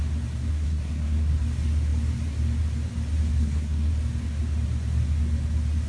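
Steady low rumbling hum, with a fainter higher tone holding above it and no distinct events.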